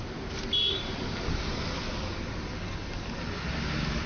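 City street traffic noise: cars and other vehicles running and passing, with a short high squeak just under a second in.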